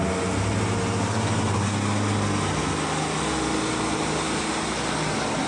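Truck engine running with a steady low drone; its pitch shifts about two and a half seconds in.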